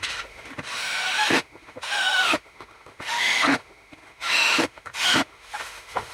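Small electric screwdriver running in four short bursts, each a whine that rises and ends in a sharp click, driving screws into the plastic housing of a cordless drill.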